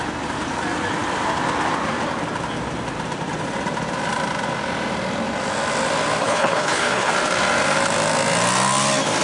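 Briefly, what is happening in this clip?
Motor scooter engine running under way.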